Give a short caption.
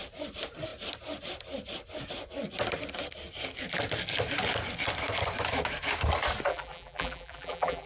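Hand saw cutting into a tree trunk near its base.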